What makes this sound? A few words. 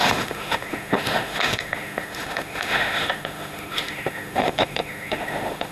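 handling noise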